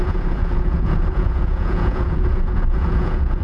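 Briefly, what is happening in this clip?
Steady noise of a vehicle on the move, with a faint hum running under it.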